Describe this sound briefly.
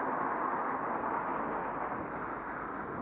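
Steady rushing noise of riding a bicycle along a lane: wind on the microphone mixed with the tyres rolling over the road surface.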